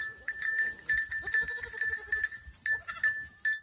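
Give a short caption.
A herd of goats bleating, several short calls one after another, over many sharp clicks and light jingling as the herd moves.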